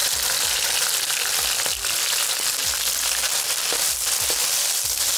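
Shrimp and chicken sizzling in hot oil in a wok over a high gas flame, with a few light clicks of the spatula against the wok as the food is stirred.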